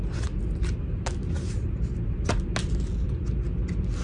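Tarot cards being handled on a tabletop: irregular, light clicks and slides of cardstock as cards are touched, picked up and laid down.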